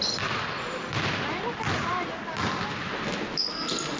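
A basketball being dribbled on a hardwood gym court, about five bounces spaced evenly, with short high squeaks from sneakers on the floor between them.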